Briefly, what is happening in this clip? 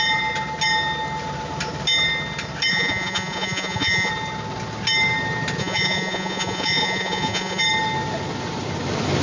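Bell of a CC 201 diesel-electric locomotive ringing.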